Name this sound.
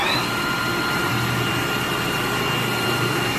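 lathe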